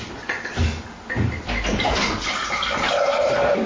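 Wine poured from a glass bottle into a glass, gurgling for about two seconds, after a few light knocks of glass being handled in the first second.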